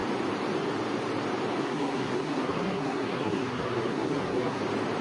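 A steady rushing noise, even and unbroken, with no distinct events in it.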